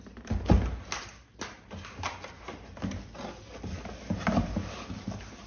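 Cardboard shipping box set down on a desk with a thump about half a second in, then its flaps handled and pulled open, with scattered knocks and rustling of cardboard.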